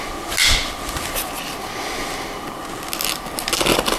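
A knife blade slitting packing tape on a cardboard box: faint scratching and small clicks in the second half, growing louder toward the end. One sharp click comes about half a second in.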